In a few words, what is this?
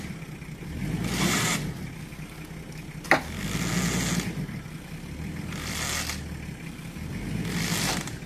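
car engine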